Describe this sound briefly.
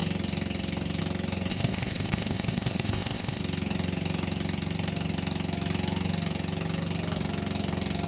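Engine of a motorized bangka (Philippine outrigger boat) running steadily while the boat is underway, an even low drone.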